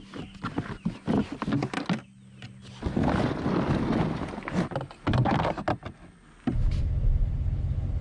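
Clicks, clunks and rustling of gear being handled on a kayak deck as a trolling-motor battery box is fitted. Near the end this gives way to the steady low drone of a pickup truck's engine running, heard from inside the cab.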